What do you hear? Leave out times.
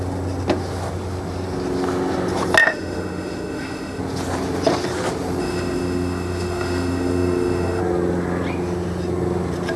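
A few light knocks and clicks of wooden boards and a pen being handled on a workbench.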